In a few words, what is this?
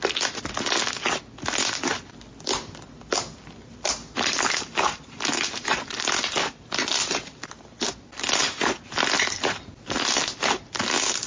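slime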